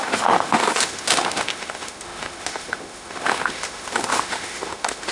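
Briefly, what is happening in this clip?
Footsteps and rustling handling noise with scattered clicks as people move about in the dark, with low, indistinct voices.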